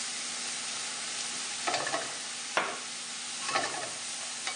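Soy sauce sizzling hard in a very hot uncoated metal pan of diced potatoes as it boils off to deglaze the browned bits. A utensil stirring scrapes and knocks against the pan about four times.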